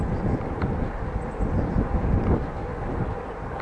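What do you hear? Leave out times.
Wind rushing over an action camera's microphone while riding a bicycle, with steady road and tyre rumble that rises and falls in uneven surges, and a few faint clicks.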